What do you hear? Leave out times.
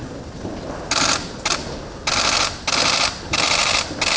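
Camera shutters firing in rapid bursts.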